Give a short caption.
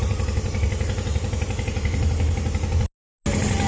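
A small engine running steadily with a fast, even pulse.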